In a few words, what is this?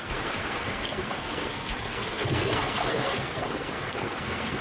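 animal calls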